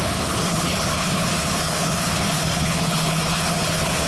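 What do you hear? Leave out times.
An engine running steadily at idle, with a hiss over it.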